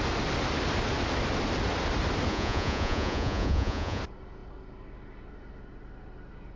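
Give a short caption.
Snoqualmie Falls in flood, a huge volume of water falling, makes a loud, steady, even rush.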